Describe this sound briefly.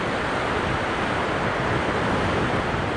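Small waves on a calm sea breaking at low tide.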